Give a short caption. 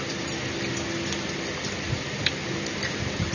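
Eating by hand from a banana leaf.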